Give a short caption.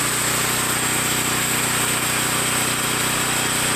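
Woodland Mills HM122 bandsaw mill running under load, its gas engine humming steadily while the band blade cuts through a cedar log.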